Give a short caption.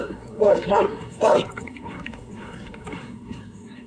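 Short, sharp animal calls, about fifteen, in irregular groups, over a steady low hum.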